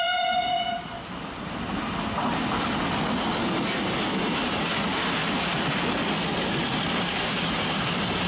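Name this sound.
diesel locomotive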